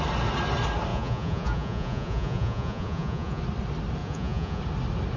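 Electric target retrieval carrier of an indoor shooting range running steadily along its overhead track as it pulls the paper target in, with a faint tick now and then.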